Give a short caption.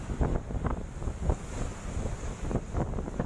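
Strong wind buffeting the microphone over the rush of storm waves breaking and washing across a ship's deck, with irregular gusty thumps and splashes.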